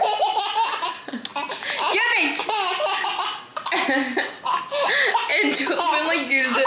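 A baby laughing in a fit of belly laughter, peal after peal with only short breaks for breath.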